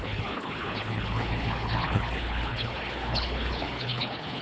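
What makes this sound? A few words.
traffic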